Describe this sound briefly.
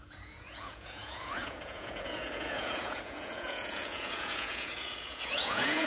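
MCD W5 1:5-scale RC car with a TP Power TP5860 brushless motor running flat out on road tyres.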